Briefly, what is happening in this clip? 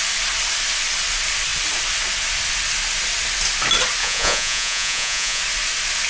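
Cubed pork belly sizzling steadily in a non-stick frying pan, browning in its own fat with no oil added. A few sharp pops or clicks break through now and then.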